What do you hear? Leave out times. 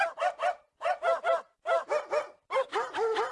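Dog barking ringtone: a recorded dog barking in short, sharp barks.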